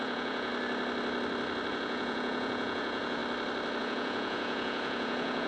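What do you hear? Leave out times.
Radio-controlled scale truck running: a steady engine-like drone made of several pitches at once.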